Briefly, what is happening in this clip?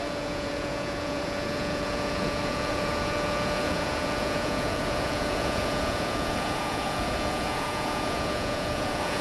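Radio-controlled plane's motor and propeller running steadily in flight, heard from the plane itself: an even pitched drone over a constant rush of air.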